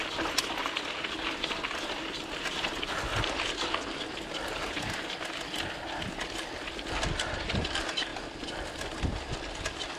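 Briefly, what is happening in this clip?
Mountain bike riding over a rough dirt track, heard from a handlebar-mounted camera: steady tyre and riding noise with frequent rattles and knocks from the bike, a steady hum underneath, and low thumps of wind buffeting the microphone.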